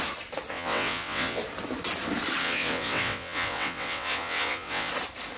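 Fabric of an ultralight backpack rustling and crinkling in irregular bursts as hands rummage inside it, loudest about two and a half seconds in.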